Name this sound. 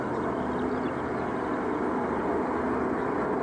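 jet engine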